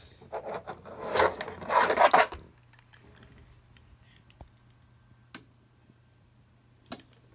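Rough scraping and rubbing for about two seconds, starting about half a second in, then a few faint clicks over a low steady hum.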